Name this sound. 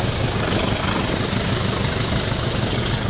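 diesel locomotive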